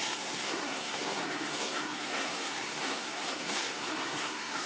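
A pack of motocross bikes running together at the start gate, their engines revving, with many pitches rising and falling over one another.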